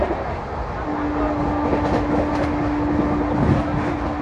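Steady running noise of a moving passenger train heard from inside the coach. A steady hum on a single pitch joins in about a second in.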